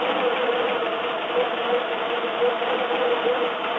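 Citroën GS 1220's air-cooled flat-four engine idling steadily at an even speed.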